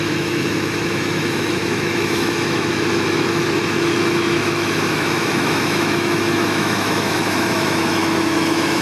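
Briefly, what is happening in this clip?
Heavy road-construction machine's diesel engine running steadily, a constant droning hum that grows slightly louder over the stretch.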